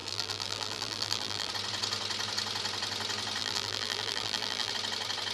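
1909 Singer sewing machine, converted to an electric motor with a foot pedal, running fast and stitching cloth. A steady motor hum sits under the rapid, even clatter of the needle mechanism, and it stops near the end.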